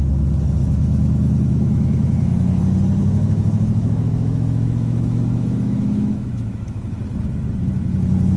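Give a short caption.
1974 Corvette Stingray's V8 engine running as the car cruises, heard from the open cockpit with no top on.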